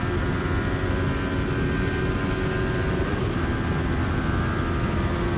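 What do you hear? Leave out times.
Motorcycle engine running at steady revs on track, buried in heavy wind noise at speed.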